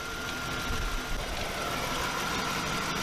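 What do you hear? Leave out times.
1993 Chevrolet Camaro's LT1 small-block V8 idling steadily while warming up during a coolant air-bleed.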